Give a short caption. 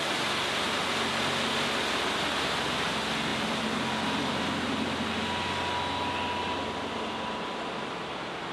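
Volvo Penta D3-190 diesel stern-drive motorboat running past at speed, its engine hum swelling and fading under a steady loud rush of water and wind noise.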